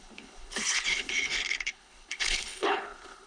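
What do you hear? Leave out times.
Spinning reel being worked by hand.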